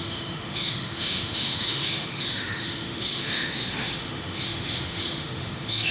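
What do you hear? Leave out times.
Birds chirping.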